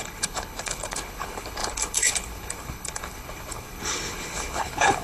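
Small metal bolts and a bracket clicking and rattling under the hands while a motorcycle's battery holder is fitted back. About two seconds in comes one sharp, ringing metallic clink: a small bolt dropping and falling down into the frame.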